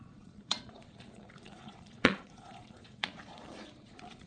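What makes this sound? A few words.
pouring liquid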